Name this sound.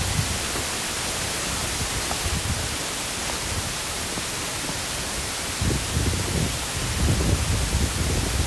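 white noise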